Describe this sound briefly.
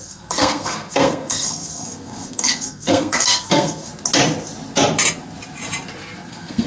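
Metal kitchen utensils clattering: a spoon knocks and scrapes against a cooking pan in repeated sharp strikes at irregular intervals, with two quieter stretches in between.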